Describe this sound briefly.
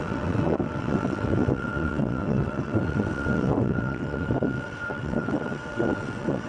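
AgustaWestland AW139 helicopter on the ground with its turbine giving a steady high whine, over a fluctuating low rumble.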